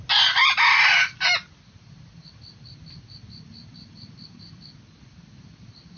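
A red junglefowl rooster crows once, a short, clipped crow of about a second and a half near the start. After it, a faint high insect chirp pulses steadily about five times a second.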